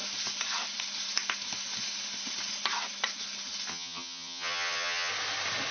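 Minced meat and chopped onion sizzling in a nonstick frying pan, stirred with a wooden spatula that scrapes and taps against the pan.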